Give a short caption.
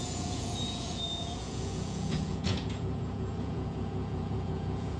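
Cabin sound of a GolAZ-5225 diesel bus on the move: the engine runs steadily.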